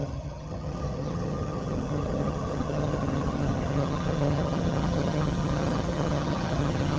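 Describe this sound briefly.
A large diesel engine runs steadily under load, its pitch rising and falling a little.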